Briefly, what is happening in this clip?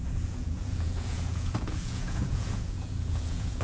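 Steady low rumble of a gondola cabin riding its cable.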